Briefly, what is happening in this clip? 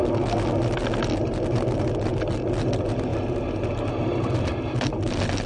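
Wind rushing over the microphone of a bicycle-mounted camera while riding, mixed with road noise.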